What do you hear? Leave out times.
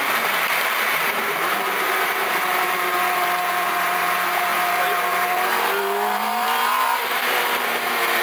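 Ferrari F430's V8 through a Meisterschaft race exhaust, heard from inside the cabin while driving: the revs climb and drop several times through the gears.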